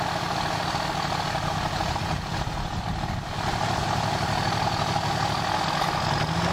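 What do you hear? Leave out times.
Military six-wheel-drive truck's diesel engine running steadily under load while it tows a stuck Ford Explorer out of mud on a tow strap, with a high whine rising slowly through the pull.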